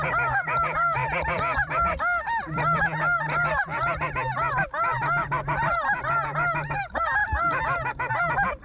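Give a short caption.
A large flock of snow geese calling overhead.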